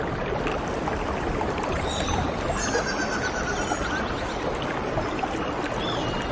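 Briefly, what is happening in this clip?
Steady rain falling in a continuous, even hiss.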